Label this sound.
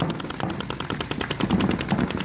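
paintball marker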